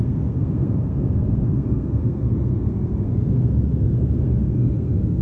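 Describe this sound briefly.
Jet airliner cabin noise in flight.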